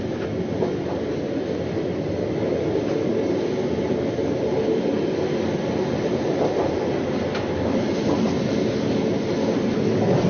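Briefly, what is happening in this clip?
Appenzeller Bahnen electric train running on its track: a steady rumble of wheels and running gear with a few clicks from the rails.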